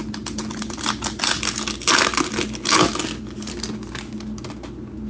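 A foil Bowman Chrome trading-card pack wrapper crinkling and tearing as it is opened by hand, a cluster of crackles about one and a half to two and a half seconds in, over a faint steady hum.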